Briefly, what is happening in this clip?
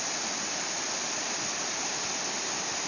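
Water from a wide multi-tiered waterfall pouring over rock ledges into a pool: a loud, steady rushing hiss that does not change.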